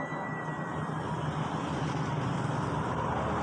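Passing road traffic: a motor vehicle's engine rumble that grows steadily louder.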